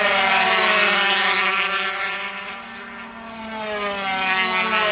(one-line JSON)
{"title": "Unnamed Road, Derby, UK - british motorcycle grand prix 2006 ... 125 race ...", "date": "2006-07-02 11:00:00", "description": "british motorcycle grand prix 2006 ... 125 race ... one point stereo mic to mini disk ...", "latitude": "52.83", "longitude": "-1.37", "altitude": "81", "timezone": "Europe/London"}